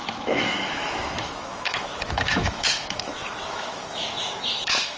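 Metallic clicks and clacks of an M1 Garand rifle being loaded and handled, an en-bloc clip of cartridges pushed into the receiver. A single sharp crack comes about four and a half seconds in, and a loud rifle shot begins right at the end.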